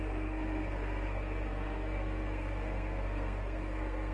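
A steady low hum with a hiss over it, level throughout, and a faint steady tone that drops in and out.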